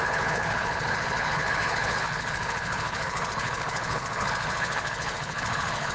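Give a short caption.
Red single-cylinder diesel engine driving a mobile rice-milling machine, running steadily with a high whine over the engine's chug.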